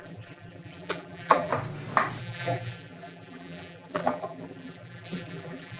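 Cleaning a wooden barber's trolley: a cloth rubbing and wiping its shelves, with several short knocks and clinks as its parts and the small bowls in it are bumped. A steady low hum runs underneath.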